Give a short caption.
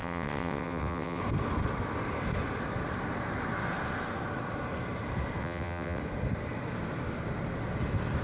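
A dredger's engine running steadily at work, heard across the water as a continuous drone with a faint whine.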